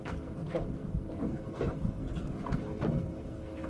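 Small waves slapping irregularly against a fibreglass boat hull, over a steady low hum.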